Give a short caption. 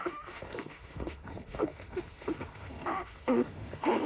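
Newborn golden retriever puppies squeaking and whimpering in short, wavering, high calls, several in quick succession, while they nurse.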